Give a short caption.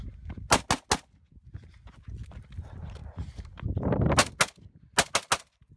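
Rifle shots from a 5.45×39 Kalashnikov, fired rapidly in short strings of two or three, about nine shots in all. Between the strings there are heavy running footsteps and scuffing on dry dirt.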